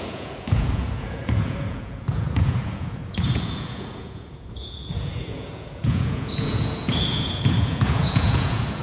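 Basketball bouncing on a wooden court with irregular thuds, and sneakers squeaking sharply on the floor in short chirps, more often in the second half, in a large reverberant hall.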